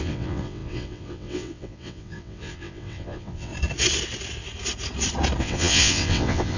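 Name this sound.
cloth bag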